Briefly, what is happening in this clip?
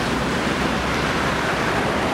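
Road traffic passing close to an open cycle rickshaw: a steady rush of engine and tyre noise. A heavy truck's engine drones low for most of it as the truck passes alongside.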